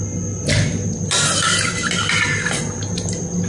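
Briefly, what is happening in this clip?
Stainless steel ladle clinking against a steel pressure-cooker pan and mixer-grinder jar as cooked vegetables are scooped across: several sharp clinks at uneven intervals.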